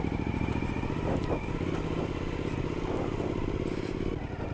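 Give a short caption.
Suzuki adventure motorcycle's engine running at low speed on a dirt road, heard on the bike, with a steady pulsing engine note.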